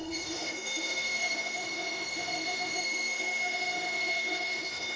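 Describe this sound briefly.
Vertical bandsaw running with a steady whine as it cuts a foam-cored fibreglass panel.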